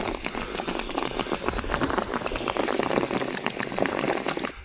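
Water being poured into the Škoda RTO fire truck's engine to fill its cooling system, a steady splashing gurgle that stops abruptly near the end.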